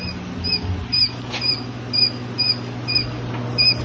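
Quail chicks peeping in a brooder: short, high chirps repeating two to three times a second, over a steady low hum.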